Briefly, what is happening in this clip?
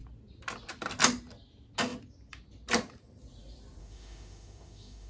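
Cassette deck being loaded: several clicks and clacks as a cassette goes into the holder and the door is shut.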